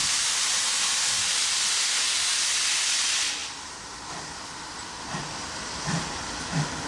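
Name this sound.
steam locomotive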